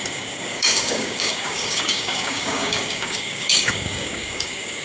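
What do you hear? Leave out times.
Metal spoons and chopsticks clinking and scraping against ceramic plates and bowls during a meal: scattered sharp clinks.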